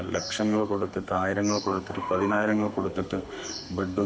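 A man talking, with a bird chirping in the background: three short, high chirps that sweep downward in pitch.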